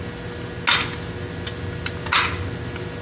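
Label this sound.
knife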